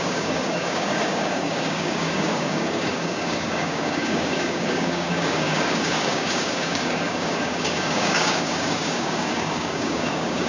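Freight train of CSX autorack cars rolling past, a steady noise of steel wheels on rail that goes on without a break.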